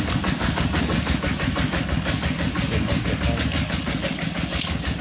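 Farm tractor's diesel engine running steadily with a rapid, even beat. A single sharp tap sounds near the end.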